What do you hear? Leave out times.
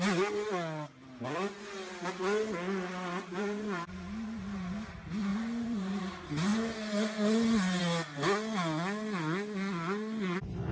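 Dirt bike engines revving up and down again and again as the throttle is worked, in several short clips one after another.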